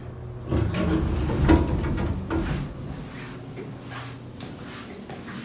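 Elevator car doors sliding open on a modernized traction elevator, with the door mechanism at its busiest about a second in, followed by light footsteps on a tile floor.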